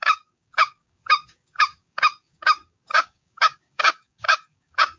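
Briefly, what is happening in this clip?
Green junglefowl calls played as a hunting lure.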